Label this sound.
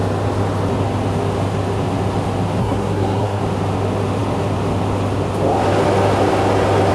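fan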